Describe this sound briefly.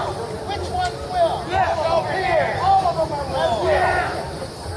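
Voices of people talking over one another.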